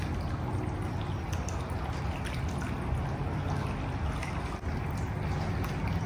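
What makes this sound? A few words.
stream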